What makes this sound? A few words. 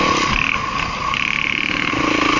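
dirt bike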